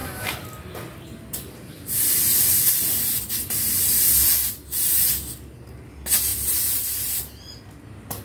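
Compressed air from a compressor's tyre inflator gun hissing into a car tyre valve in four bursts of about a second each, as an under-inflated rear tyre is pumped up to 35.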